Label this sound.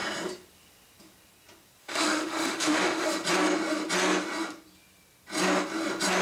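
hand saw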